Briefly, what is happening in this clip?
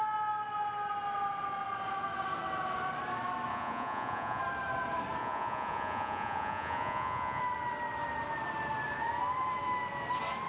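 FDNY fire truck's mechanical siren coasting down in pitch.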